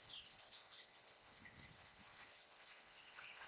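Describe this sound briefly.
A steady, high-pitched chorus of insects with a fast pulsing texture. A bird gives short, quick chirps over it again and again.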